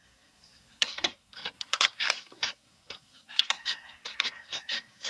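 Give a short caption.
Scissors snipping and crunching through the wall of a clear plastic bottle, cutting out an opening: a long run of irregular sharp clicks and crackles with brief pauses.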